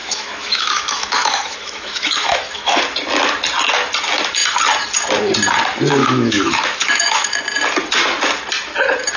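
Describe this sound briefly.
Rapid, close-up crunching and crackling of small live crabs' shells being bitten and chewed, with sharp clicks and clatter of the crabs against a glass bowl.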